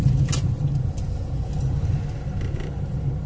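Car cabin noise while driving slowly: a steady low engine and road rumble, with a few faint light clicks.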